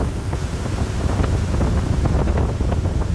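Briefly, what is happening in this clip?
Wind buffeting the microphone and water rushing past a fast-moving open tour boat, a loud, steady rumbling rush.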